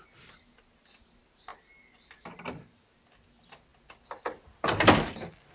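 Metal clicks and knocks from a hand wrench and door hardware as a Volkswagen Passat B3's front door is unbolted from its hinges, growing into louder clattering in the last second. A small bird chirps faintly and repeatedly in the background.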